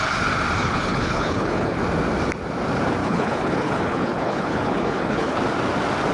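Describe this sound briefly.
Steady rumbling roar of a freight train of covered hopper wagons rolling past.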